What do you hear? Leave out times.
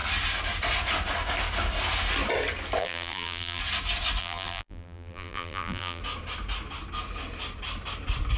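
A run of short household bathroom-cleaning sounds, each cut off abruptly: a cloth rubbing and wiping a sink and faucet, powder cleanser shaken into a toilet bowl, and liquid cleaner tipped into the bowl.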